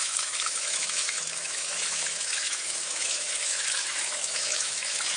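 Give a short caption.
Tap water running in a steady stream as salted crucian carp are rinsed under it, washing the salt out of the fish.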